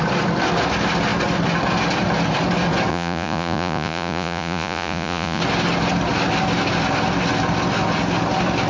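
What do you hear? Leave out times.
Small engine driving a coconut-husk grinder, running steadily at speed while coconut husk is fed in and shredded into cocofiber and cocopeat.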